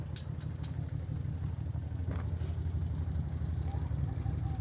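Mitsubishi L100 Minicab's two-cylinder engine idling steadily. A few light clicks in the first second.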